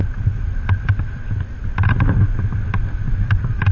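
Abseiling rope and metal hardware handling close to the microphone: irregular clicks, knocks and scrapes as the gloved hands feed the rope through the descender and the feet touch the tower wall, over a faint steady whine.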